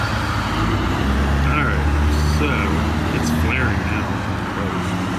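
A car driving past on the street, its engine running with a low hum that swells and fades over a few seconds. A few short high chirps sound over it.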